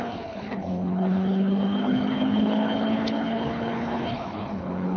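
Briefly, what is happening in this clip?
Subaru VAB WRX STI's turbocharged boxer four, enlarged to 2.2 litres with a swapped turbine, heard from inside the cabin under hard acceleration. The engine note climbs in pitch through each gear and breaks off at every upshift.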